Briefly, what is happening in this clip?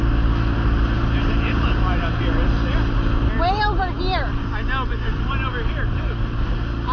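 Dinghy outboard motor running steadily underway, a constant low hum beneath rushing water and wind.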